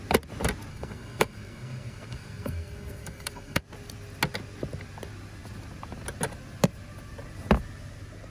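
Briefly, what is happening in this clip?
Scattered sharp clicks and knocks of plastic interior trim and clips being handled and popped under a BMW i3's rear seat, over a steady low hum.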